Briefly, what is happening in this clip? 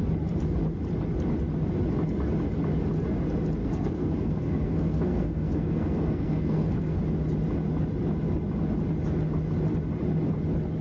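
Inside the cabin of a Boeing 737-800, its CFM56-7B turbofan engines running at taxi power: a steady low drone with a constant hum.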